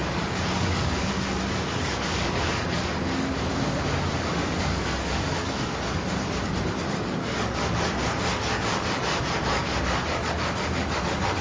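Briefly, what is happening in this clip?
Stiff-bristled hand brush scrubbing a wet, soapy rug in rapid back-and-forth strokes, a continuous scratchy rubbing.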